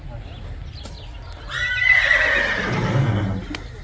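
A horse whinnies once, a single call of about two seconds that starts high and falls away with a lower sound near its end. The horses are restless because one of them has been led out of the stable.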